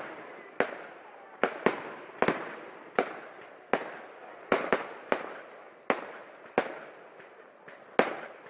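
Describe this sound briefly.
Fireworks display: a long series of sharp bangs from shells bursting overhead, each with a short echoing tail.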